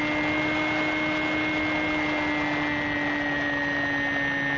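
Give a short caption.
Electric motor and propeller of a HobbyKing Sky Eye FPV plane, heard from its onboard camera: a steady whine at cruise throttle.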